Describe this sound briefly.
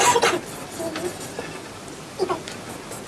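Dry-erase marker writing on a whiteboard: faint scratchy strokes.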